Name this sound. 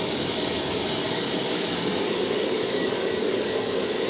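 hair dryer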